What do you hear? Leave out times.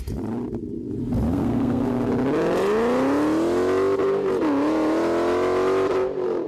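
Ford 5.0 L Coyote V8 of a 2013 Mustang GT fitted with a Boss 302R intake manifold starting up.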